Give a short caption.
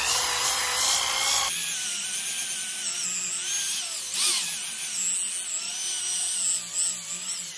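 Electric drill with a sanding-disc attachment, running at speed and sanding a wooden board, with a steady motor whine.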